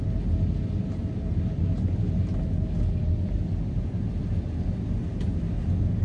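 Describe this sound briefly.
Car cabin noise while driving on a wet road: a steady low rumble of engine and tyres.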